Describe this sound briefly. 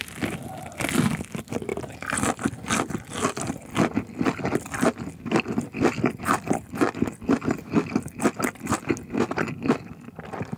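Close-miked crunching of a fried Korean corn dog's crisp batter crust, bitten and chewed over and over.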